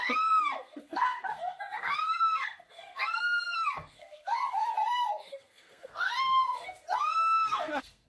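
High-pitched shrieking and laughter from people being squirted with water pistols, about one rising-and-falling shriek a second, with a short break midway and quick chatter at the end.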